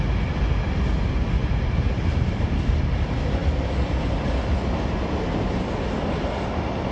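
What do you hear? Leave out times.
Empty freight train of self-discharging hopper wagons rolling past at speed behind a Class 185 electric locomotive.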